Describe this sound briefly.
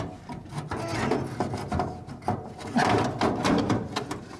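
Parts being handled and worked into place behind a car's dashboard while fitting the windshield wiper linkage: rubbing, scraping and short knocks.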